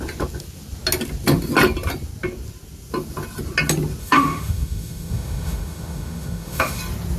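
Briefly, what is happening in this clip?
Scattered metallic clicks, knocks and scrapes of a rusty Smith-Corona typewriter being dismantled by hand, its metal body cover worked loose and lifted off.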